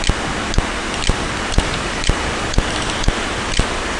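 Even ticking, about two ticks a second, over a steady hiss.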